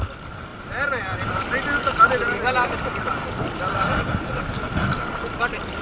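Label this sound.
voices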